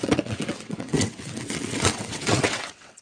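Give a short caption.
Frozen-meal cardboard boxes and frozen packages being shuffled and knocked about in a freezer drawer: a busy run of scraping, rustling and clunks.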